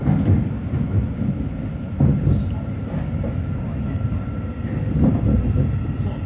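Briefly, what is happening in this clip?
Cabin noise of a Thameslink Class 700 electric multiple unit on the move: a steady low running rumble with irregular knocks from the wheels and track, and a faint steady whine above it.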